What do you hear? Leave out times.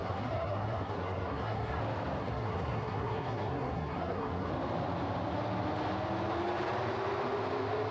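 Engine of a pro stock four-wheel-drive pulling truck running loud and steady.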